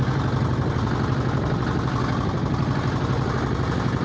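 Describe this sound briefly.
Small fishing boat's engine running steadily under way, a constant low hum that holds the same pitch and level throughout.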